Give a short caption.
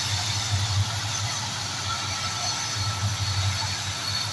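Diesel locomotives hauling a passenger train slowly across a bridge, their engines making a steady low drone that swells and dips, over a constant hiss.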